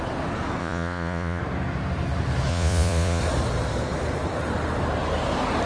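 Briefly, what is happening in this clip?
A diesel railcar train passes close by on the track.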